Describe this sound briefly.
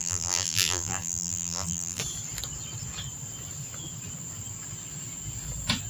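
Steady high-pitched insect chirring, with scattered light clicks and taps over it.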